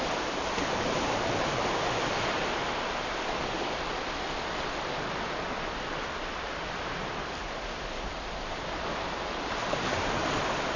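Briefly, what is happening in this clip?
Ocean surf ambience used as background sound.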